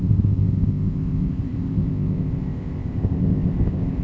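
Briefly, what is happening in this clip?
2003 Honda CBR600RR's inline-four through a Scorpion aftermarket exhaust.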